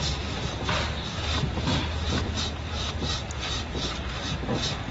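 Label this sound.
fuel primer pump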